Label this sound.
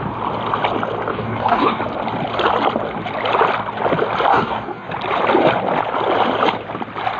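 water splashing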